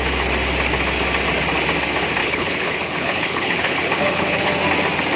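Kubota rice combine harvester running under load as it cuts a paddy: a steady engine drone and the clatter of the reel and cutting header. A deep low hum is strong for the first two or three seconds, then fades.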